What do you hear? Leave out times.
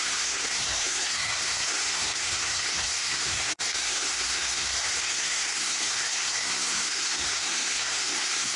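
Fountain water splashing and falling in a steady, dense hiss.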